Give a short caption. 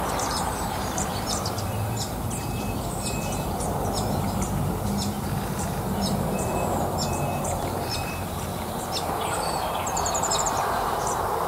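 Nature ambience of many small birds chirping and calling over a steady outdoor hiss.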